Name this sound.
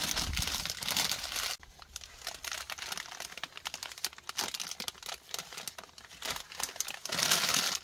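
plastic wrapper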